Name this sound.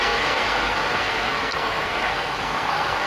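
vehicle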